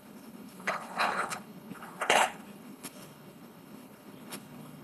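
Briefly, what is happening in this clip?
Metal cooking utensils clinking and scraping against a wok and a plate.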